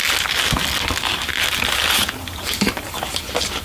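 Paper wrapper of an In-N-Out burger crinkling as it is handled in the hands. It is densest for about the first two seconds, then thins to a few faint crackles.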